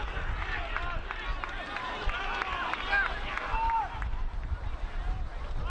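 Players' voices shouting and calling across an open football pitch during play, over a steady low rumble of wind on the microphone.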